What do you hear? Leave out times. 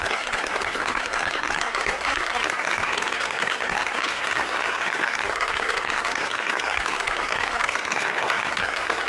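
Audience applauding steadily: dense, continuous clapping throughout.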